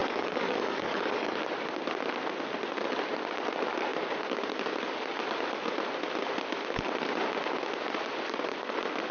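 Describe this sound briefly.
Aerial fireworks display: dense, continuous crackling of bursting shells.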